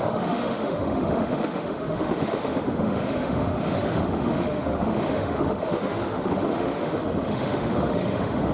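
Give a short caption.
Double-stack container well cars of a freight train rolling past close by: a continuous loud rumble and rattle of steel wheels on rail, broken by a few sharp clanks.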